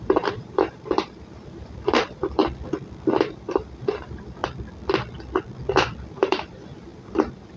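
A person chewing and biting a crunchy food: short, crisp crunches at an irregular pace of about two a second.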